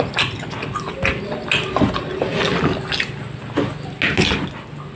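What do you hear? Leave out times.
Mukbang eating sounds: wet chewing and mouth smacks, with a metal spoon clicking and scraping against a plastic bowl of rice and sayur asem soup, in an irregular run of short clicks.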